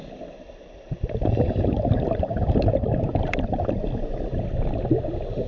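Scuba regulator exhaust bubbles gurgling, heard underwater through the camera's housing as a muffled low rush. It dips briefly about half a second in and comes back about a second in.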